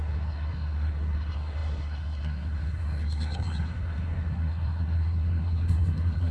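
Low rumble of an approaching Union Pacific freight train's GE diesel-electric locomotives, growing slowly louder. Birds chirp briefly about three to four seconds in.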